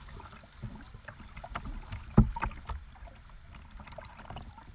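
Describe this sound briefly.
Kayak paddling.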